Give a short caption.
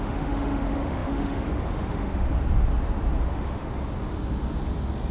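City street ambience: a steady wash of traffic noise.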